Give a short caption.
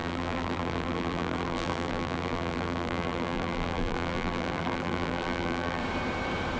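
Double-decker bus heard from on board near its gearbox: a steady drone under a gearbox whine of several tones that climbs slowly in pitch as the bus gathers speed.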